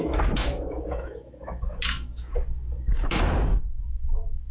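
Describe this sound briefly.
Steady low hum under a string of sharp knocks and clicks.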